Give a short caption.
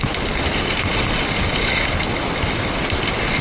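Orange Five mountain bike riding fast down loose gravel singletrack: a steady rumble and rattle of tyres on gravel and the bike shaking over the rough surface, with a few sharp knocks from bumps.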